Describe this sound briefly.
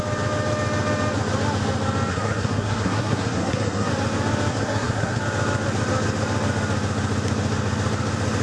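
Hitachi-built diesel locomotive engine idling steadily with a low, even rumble.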